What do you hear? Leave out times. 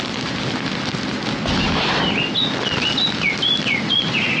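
Hands crushing and rubbing red-dyed gym chalk powder and crumbled reformed chalk blocks: dry, powdery crunching in repeated bursts over a steady crackling hiss.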